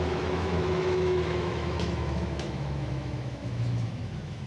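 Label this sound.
motor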